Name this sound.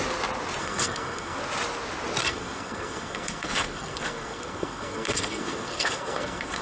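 hood fabric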